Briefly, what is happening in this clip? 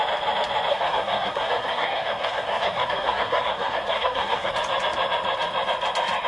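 Sound decoder of an HO scale Southern Pacific cab-forward steam locomotive model playing a rhythmic exhaust chuff, the beats quickening as the engine moves off.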